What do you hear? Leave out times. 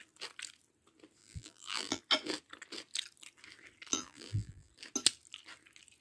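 A person chewing and crunching a mouthful of chicken biryani with nuts, close to the microphone. The crunches are quiet and irregular, with a few louder ones scattered through.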